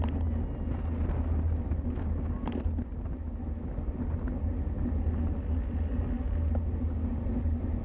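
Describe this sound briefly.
Steady low wind rumble on the microphone and road noise from a bicycle moving at race speed, with a few faint clicks.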